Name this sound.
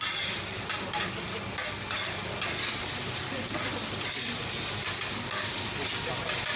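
frying pan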